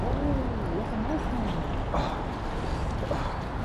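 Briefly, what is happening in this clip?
Steady rush of a flowing river with a low rumble, under a few faint murmured voice sounds.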